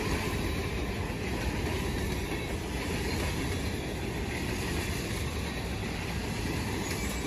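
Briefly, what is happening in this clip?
Freight cars of a long manifest train, mostly covered hoppers and tank cars, rolling past at close range: a steady loud rumble of steel wheels on the rails with clickety-clack over the joints.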